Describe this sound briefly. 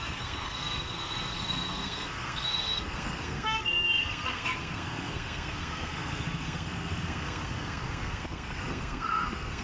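Busy street traffic with auto-rickshaws driving past, a low rumble of engines and road noise.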